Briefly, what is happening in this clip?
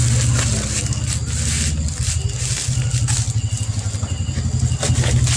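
Plastic bubble wrap rustling and crinkling as it is handled, with scattered sharp crackles.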